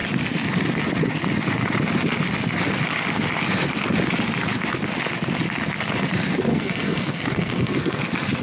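Bicycle tyres rolling downhill over loose gravel, a steady crunching crackle of many small clicks, with the bike rattling.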